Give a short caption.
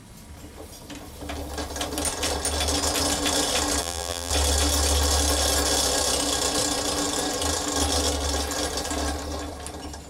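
Restored 1800s Barnes No. 2 foot-powered scroll saw: a few scattered clicks and knocks.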